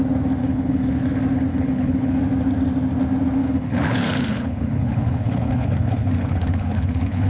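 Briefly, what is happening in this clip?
Dragster engine idling with a steady note.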